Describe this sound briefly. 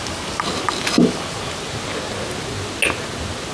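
Scattered light clicks and soft knocks of handling.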